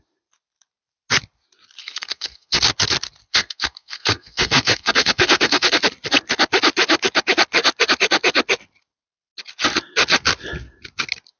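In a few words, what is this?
hand saw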